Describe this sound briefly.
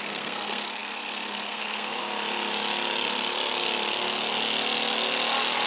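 Garden tractor engine at full throttle under load, pulling a weight-transfer sled.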